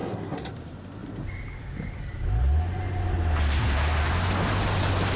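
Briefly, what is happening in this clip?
Audi A6 C5 2.8 Quattro's V6 engine pulling the car through deep muddy water, with water and mud splashing.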